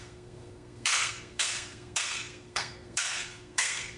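Wooden sticks used as stage swords clacking together in a mock sword fight: a run of about seven sharp cracks, roughly two a second, each with a short ringing tail, starting about a second in.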